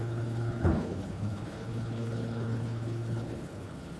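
Steady low electrical hum with a brief thump about a second in; the hum fades out shortly before the end.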